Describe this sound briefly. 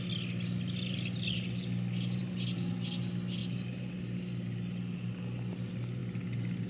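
Distant Kubota tractor's diesel engine running at a steady pitch as it prepares the wet rice paddy.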